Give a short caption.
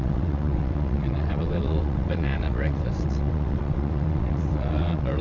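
Airliner cabin noise in flight: a steady, loud, low drone of the engines and rushing air, with voices talking over it.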